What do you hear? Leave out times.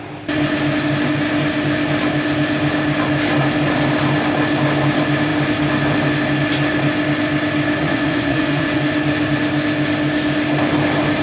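Shoe finishing machine running: its motor and spinning wheels and brushes give a steady hum with a fixed tone.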